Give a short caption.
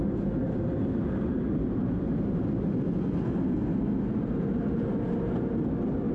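1930s vintage subway train running on the rails, heard from inside the car: a steady, loud rumble with wheel clatter.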